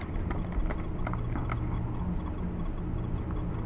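Handling of a knife in a leather sheath: scattered light clicks and taps, most of them in the first two seconds, over a low steady hum.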